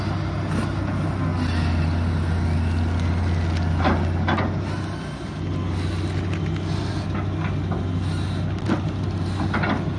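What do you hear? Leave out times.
Hitachi UH083 long-arm excavator's diesel engine running steadily as it works, with short knocks and clanks from the bucket and arm several times, and a few brief whines.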